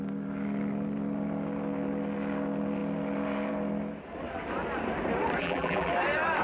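Ship's steam whistle giving one long, steady blast of several tones at once, which cuts off a little past halfway. Then the chatter of a crowd rises and grows loud.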